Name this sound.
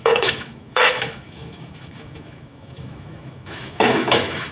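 spoon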